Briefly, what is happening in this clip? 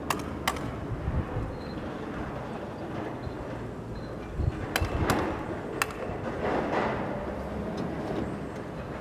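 Engine running steadily with a low hum, broken by sharp metallic clanks.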